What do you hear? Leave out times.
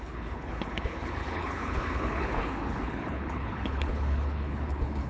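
Steady outdoor street ambience, a low rumble with a hiss over it, like distant road traffic.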